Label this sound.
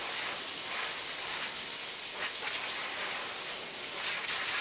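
steam wand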